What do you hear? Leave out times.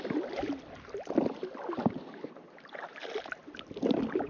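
Kayak paddle strokes in the water beside an inflatable kayak.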